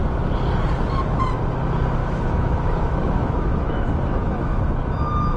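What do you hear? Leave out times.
Steady road and wind noise from a vehicle on the move.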